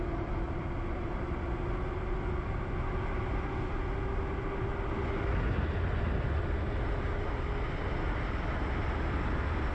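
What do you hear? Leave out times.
Heavy wind rush on the microphone and tyre noise from a Lyric Graffiti electric moped-style bike at full throttle, settling near 34 mph.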